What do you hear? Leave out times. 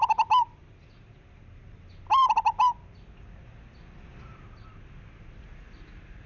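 Zebra dove (perkutut) cooing.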